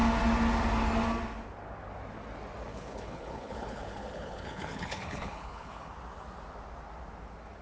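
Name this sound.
train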